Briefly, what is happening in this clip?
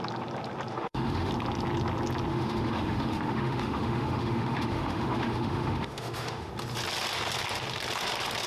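Coconut-milk green curry simmering in an enamelled cast-iron skillet, bubbling with a stream of small pops.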